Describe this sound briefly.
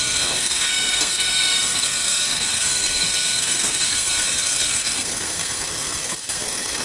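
Scroll saw running, its fine reciprocating blade cutting thin wood with a steady mechanical chatter.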